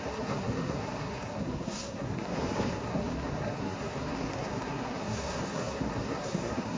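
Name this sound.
truck engine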